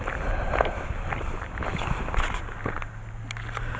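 Footsteps on a gravel path, irregular crunching steps, over a low wind rumble on the microphone.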